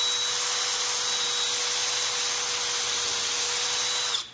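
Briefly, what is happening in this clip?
Electric drill boring a hole into the edge of an MDF panel.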